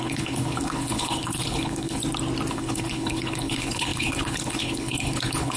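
Tabletop bamboo water fountain running: water trickling and dripping from a bamboo spout into a bamboo cup, many small irregular drips and splashes. The small fountain pump hums steadily underneath.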